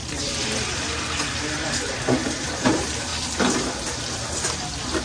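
Beaten egg sizzling in a hot oiled square tamagoyaki pan over a gas flame, a steady hiss, with a few light knocks in the middle.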